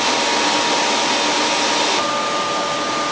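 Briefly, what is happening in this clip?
Steady factory machinery noise: an even hiss with a few steady whining tones.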